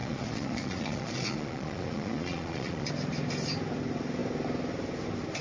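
A large knife slicing burger buns on a steel counter, with scattered light clicks of the blade against the metal, over a steady low hum.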